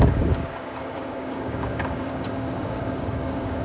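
A BIOS chip being pressed by hand into its socket on a slot machine's CPU board: low handling thumps in the first half-second, then a few faint clicks over a steady low hum.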